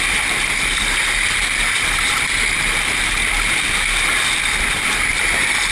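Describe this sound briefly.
Whitewater rapids rushing and splashing over and around a kayak's bow in a steady, unbroken wash, heard through a GoPro camera's housing.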